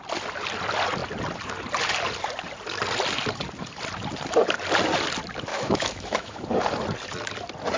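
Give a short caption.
Choppy sea water slapping and splashing against a kayak's hull, with wind on the microphone.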